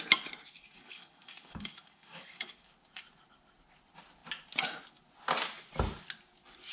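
A metal hand tool clinking and scraping against a freeze plug in an engine block, in irregular short bursts with a couple of dull knocks, as the plug is worked at to break it loose.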